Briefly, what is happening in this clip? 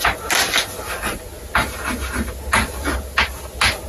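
Chalk tapping on a chalkboard as numbers are written: faint, sharp taps at an uneven pace.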